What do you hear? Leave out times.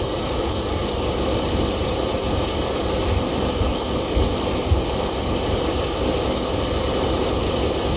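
Compressed air and cement powder rushing through a flexible hose into a silo: a steady hiss.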